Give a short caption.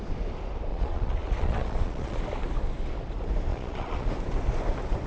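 Wind buffeting the microphone in a deep, unsteady rumble over the rush and splash of water past the hulls of a Tornado racing catamaran sailing fast after bearing away.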